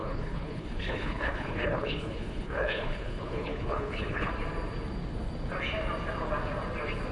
Poznan, central train station - station to station
(binaural) going from platform 3 through a tunel under the old station building to the west station. train announcements, hurrying passengers, rumbling suitcases, trains idling. (sony d50 + luhd pm01 binaurals)